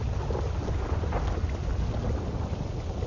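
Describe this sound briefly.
A long roll of thunder over steady rain.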